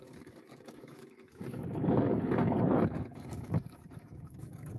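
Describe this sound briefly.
Wind buffeting a helmet-mounted microphone while ice skate blades run over rough lake ice.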